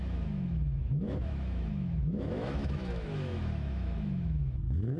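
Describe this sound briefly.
Supercharged BMW E92 M3 S65 V8 with a Megan Racing cat-delete exhaust, revved over and over.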